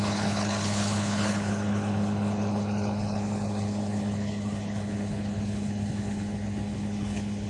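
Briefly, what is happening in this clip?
Steady drone of an idling engine from the street work vehicles at the scene.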